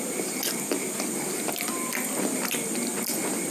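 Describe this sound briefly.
Close-miked chewing and biting of panipuri (fuchka), with many small, irregular crunching clicks as the puri shells are eaten.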